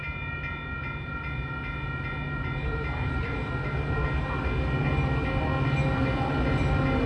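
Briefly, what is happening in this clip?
Grade-crossing warning bells ringing steadily with a metallic ring.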